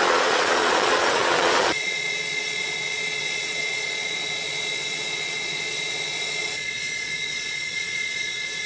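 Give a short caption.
Fighter jet engine running on the ground.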